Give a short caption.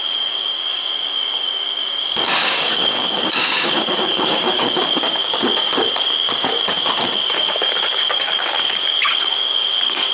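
Night insects such as crickets trilling steadily, with repeated pulsed chirps over the trill.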